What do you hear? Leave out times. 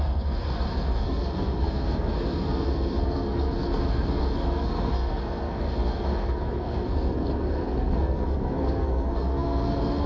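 Heavy wind rush on a motorcycle-mounted camera at road speed. Beneath it, the 5th-generation Honda VFR800Fi's V4 engine runs, its note rising and falling several times with throttle and gear changes.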